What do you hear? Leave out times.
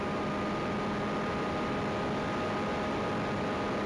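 Onboard sound of an FT Versa-based FPV flying wing in flight: a steady hum from its motor and propeller under heavy wind noise on the camera microphone.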